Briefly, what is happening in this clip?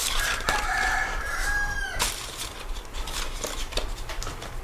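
Crinkling and clicking of packaging being handled.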